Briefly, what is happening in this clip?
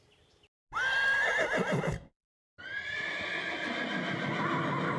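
Birds chirping in two bursts of quick, repeated high notes with fast downward sweeps.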